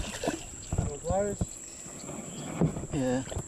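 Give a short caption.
Hooked largemouth bass thrashing and splashing at the water's surface beside the boat hull while it is fought in.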